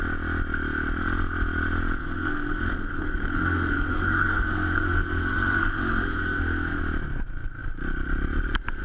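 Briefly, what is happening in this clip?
Honda XR200 dirt bike's single-cylinder four-stroke engine running under way, its revs rising and falling as the rider works the throttle and gears.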